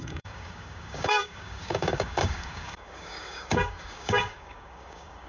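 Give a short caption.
Ram pickup truck horns honked again and again.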